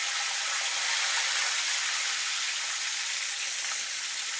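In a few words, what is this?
deep frying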